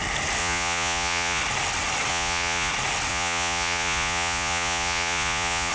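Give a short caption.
Marinated fish pieces sizzling in hot oil in a wide pan.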